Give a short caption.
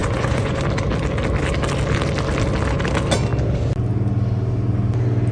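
A steady low hum, with a wooden spoon stirring and scraping through creamed spinach in a pan during the first part.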